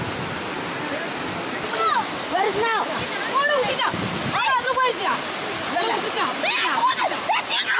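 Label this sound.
weir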